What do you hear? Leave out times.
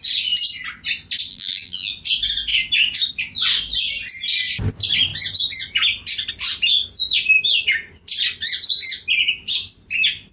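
Oriental magpie-robin singing a long, nearly unbroken stream of quick, varied chirps and whistles.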